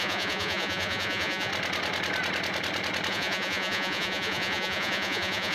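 Boat engine running steadily, with a rapid even chugging beat of about ten pulses a second.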